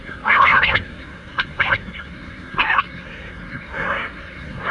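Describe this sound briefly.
Quail calling over and over: short, sharp notes in quick clusters, one group after another with brief pauses between.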